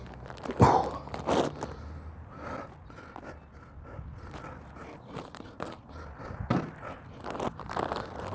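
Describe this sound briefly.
A 20 kg plastic sack of compost crinkling and rustling as it is lifted and tipped.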